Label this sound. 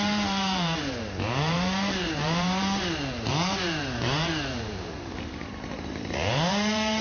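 chainsaw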